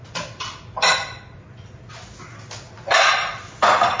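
Dishes and bowls being handled on a kitchen counter: several clinks, one with a short ring, then a louder clatter about three seconds in and a few sharp knocks near the end.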